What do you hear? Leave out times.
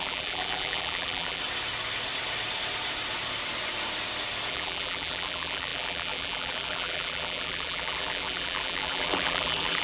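Vertical band sawmill running steadily, its blade sawing through a squared teak log.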